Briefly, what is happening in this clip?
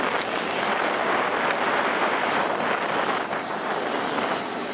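Model jet turbine engine of an RC F-16 running on the ground: a steady, loud rushing noise with a faint high whine that drifts up and down in pitch.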